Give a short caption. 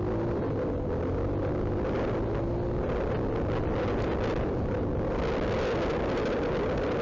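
Trail motorcycle engine running while riding, mixed with heavy wind rumble on the camera microphone.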